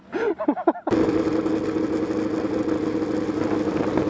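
A sport motorcycle, a Suzuki GSX-R600, ridden at a steady speed: its engine holds an even hum at steady revs under a constant rush of wind noise. It starts suddenly about a second in, after a brief voice.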